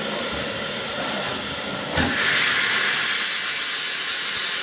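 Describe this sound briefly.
Ivatt Class 4MT 2-6-0 steam locomotive No. 43106 blowing steam from its open cylinder drain cocks.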